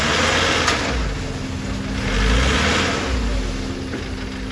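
Dump truck's diesel engine running and revving as its bed is tipped to unload soil, with a louder rushing swell about halfway through.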